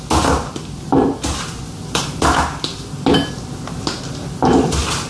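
Repeated knocks and clinks against a stainless steel mixing bowl as things are put into it, about seven sharp strikes spread unevenly, each ringing briefly.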